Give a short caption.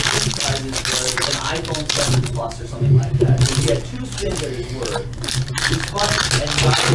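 Trading-card pack wrapper crinkling and tearing in many short bursts as it is pulled open by hand and the cards are handled, with a voice talking underneath.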